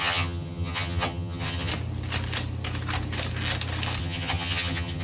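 Aluminum foil being crinkled and crimped by hand into a closed packet: a run of irregular, quick crackles.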